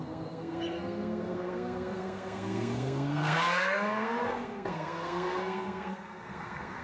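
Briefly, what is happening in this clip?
Supercar engines revving hard and accelerating past, their notes climbing through the gears several times.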